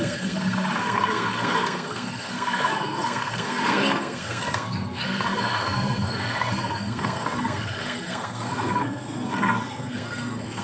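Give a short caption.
Hand-held turning tool cutting into a long wooden swing leg spinning on a wood lathe: a continuous rasping scrape that swells and eases as the tool is worked along the wood.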